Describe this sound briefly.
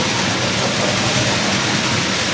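N gauge model trains running on the layout: a steady whirr of small electric motors and wheels on rail.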